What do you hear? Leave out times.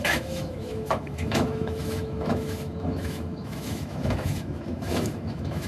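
Steel plastering trowel scraping and smoothing cement mortar on a ceiling.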